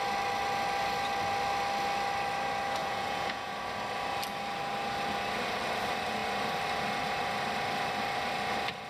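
Warner & Swasey No. 3 ram-type turret lathe running with a steady machine whine made of several held tones. A sharp click comes about three and a half seconds in and another near the end, and each time the sound drops a little as a lever on the apron is shifted.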